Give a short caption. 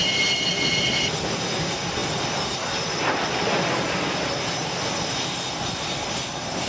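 F/A-18 Hornet jet engines on an aircraft carrier flight deck.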